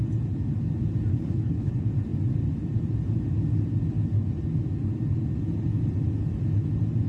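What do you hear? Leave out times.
Steady low cabin rumble of a jet airliner in flight, engine and airflow noise heard from inside the cabin, even throughout with no changes.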